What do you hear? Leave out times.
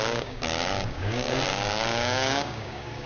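Several small four-cylinder demolition derby cars' engines revving hard, the pitch climbing and dropping again and again as they accelerate, back off and shove into one another, with more than one engine heard at once.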